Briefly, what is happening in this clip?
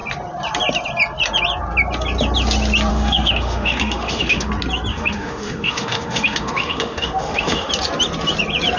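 A brood of young broiler chicks peeping nonstop, many short high chirps overlapping.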